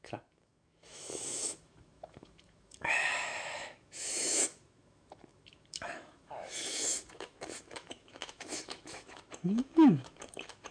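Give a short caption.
Close-miked chewing of crunchy shredded green papaya salad, a dense run of small wet crunches.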